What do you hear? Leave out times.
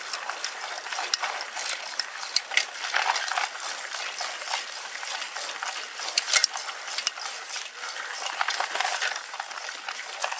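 Mountain bike rolling fast over a leaf-strewn forest dirt trail: steady tyre noise with a constant clatter of clicks and rattles from the bike over the bumps.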